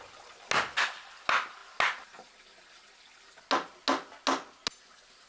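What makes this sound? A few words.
knocking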